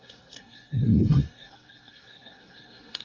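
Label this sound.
thump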